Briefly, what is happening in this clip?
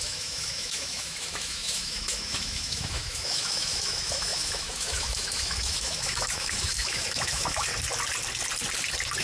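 Poultry calling.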